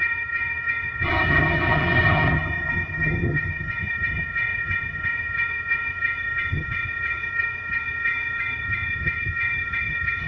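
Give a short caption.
Level crossing warning bell coming on and ringing steadily as a TasRail freight train approaches.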